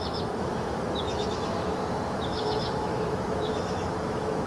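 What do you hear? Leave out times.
Outdoor dawn ambience.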